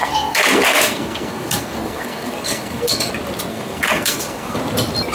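Dishes, pots and utensils clattering: a run of sharp knocks and clinks, the loudest about half a second to a second in and again about four seconds in.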